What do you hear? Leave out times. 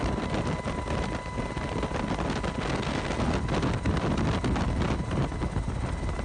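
Helicopter in flight heard from inside the cabin: steady, loud engine and rotor noise with a constant high whine over it.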